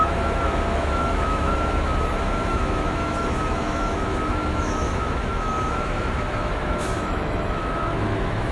Until not too long ago, this part of Manhattan was a mega construction site
United States, 27 March 2014, 14:32